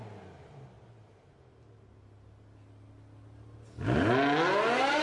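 BMW M5 E60's 5.0-litre S85 V10 dropping back from a rev to a low idle inside a road tunnel. About three and a half seconds in it goes to full throttle, the note climbing steeply and then holding high as the car pulls away.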